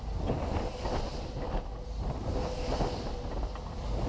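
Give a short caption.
PWS Twist fairground ride running at full speed, heard from a rider's seat: a steady low rumble from the whirling cars, with wind buffeting the microphone.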